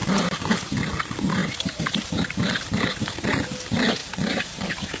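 Dogs play-growling during a tug-of-war over a toy: a continuous run of short, rough growls, several a second.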